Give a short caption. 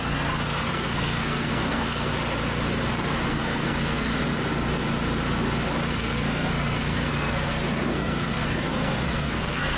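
A pressure washer running steadily: a steady engine drone under a continuous hiss of high-pressure water spray against a semi-truck tractor.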